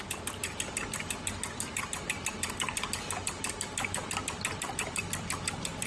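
A utensil beating egg and milk in a glass bowl, clicking against the glass in a rapid, even rhythm of several strokes a second.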